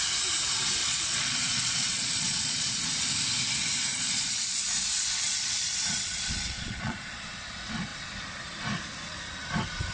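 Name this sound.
steam locomotive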